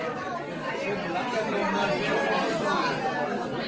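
Indistinct chatter of a group of people talking at once, with overlapping voices and no one voice standing out.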